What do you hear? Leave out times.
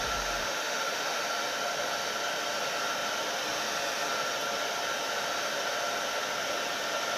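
Handheld hair dryer running steadily, blowing air, with a thin steady whine over the rush of air.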